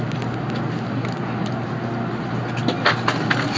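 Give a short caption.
Steady running noise inside the cabin of an N700-series Shinkansen.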